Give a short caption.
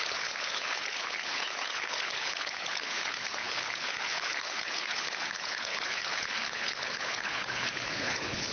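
An audience applauding: dense, steady clapping from many hands.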